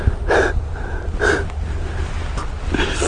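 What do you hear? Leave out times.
A man's few short, breathy exhales as he handles a freshly landed catfish, over a steady low rumble.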